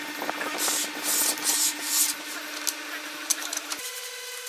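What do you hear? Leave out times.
Wooden jig parts being handled and slid against a wooden guide rail.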